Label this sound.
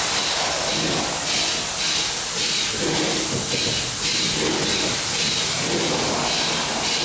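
steam locomotive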